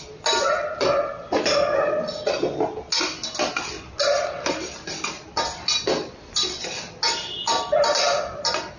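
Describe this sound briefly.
A steel spoon stirring and clinking against a small steel saucepan of boiled carrot and apple pieces, in many quick knocks and scrapes. Short pitched whines come and go among them.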